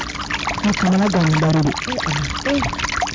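Water pouring or running steadily as a loud, even rush, with a person's voice talking over it.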